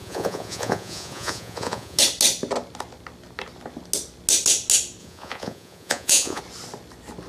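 Sharp plastic clicks and knocks from a Lasko 12-inch oscillating table fan being handled and swung round by its grille and motor housing. Faint ticks at first, then loud clacks about one and a half seconds in and a quick run of them around the middle, with one more near the end.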